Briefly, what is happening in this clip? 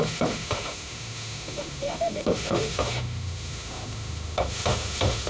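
Short noodles with egg, beef and vegetables stir-frying in a hot pan: a steady sizzle under quick runs of sharp knocks and scrapes from the spatula against the pan, with brief pauses between runs.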